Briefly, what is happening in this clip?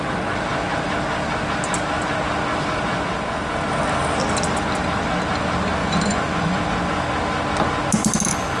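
A few sharp metal knocks.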